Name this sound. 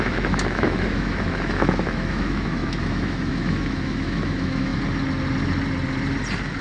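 diesel engine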